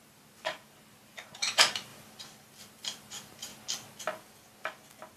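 Handling noise as the camera is moved and set back in position over the bench: about a dozen light clicks and taps at uneven intervals, the loudest cluster about two seconds in.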